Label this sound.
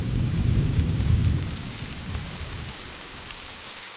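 rain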